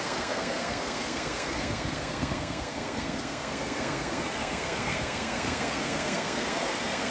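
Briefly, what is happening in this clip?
Water rushing and churning over rock slabs and through a narrow rock channel in a shallow cascade, a steady loud rush.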